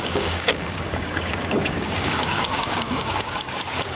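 Boat engine idling with a steady low hum, with scattered sharp clicks over it.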